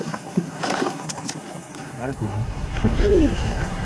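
Wind buffeting the microphone, a low rumble that comes in about halfway and grows, with a short rising-and-falling voice sound near the end.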